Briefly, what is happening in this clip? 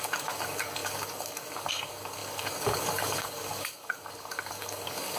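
Two eggs frying in oil in a pan.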